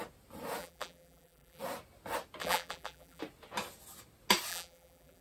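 Palette knife scraping and dragging oil paint across a canvas in a run of short, faint strokes, with one sharper tap about four and a half seconds in.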